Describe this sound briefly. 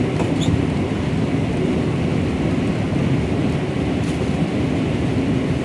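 A combine harvester with a corn header running steadily while harvesting dry standing corn: a constant, loud mechanical rumble and clatter from the engine and the header taking in the stalks.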